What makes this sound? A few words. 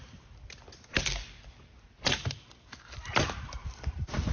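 axe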